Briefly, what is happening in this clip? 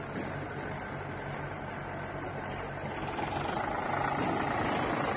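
Diesel engines of farm tractors and a JCB 3DX backhoe loader running steadily.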